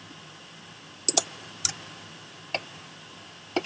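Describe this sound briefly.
Computer mouse buttons and keyboard keys clicking irregularly while working in 3D modeling software, often two or three clicks in quick succession, over a faint steady hum.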